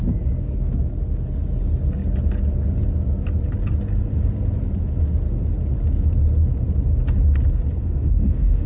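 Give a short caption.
Steady low road rumble of a moving vehicle.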